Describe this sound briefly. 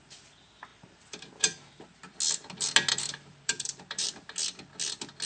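Metal spanner clicking in short strokes as it tightens the nut of an auxiliary oiler fitting on a chainsaw guide bar.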